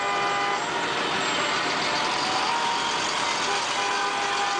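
Vehicle horns blowing in long, held blasts at the start, again about two and a half seconds in, and near the end, over the steady noise of passing trucks' engines.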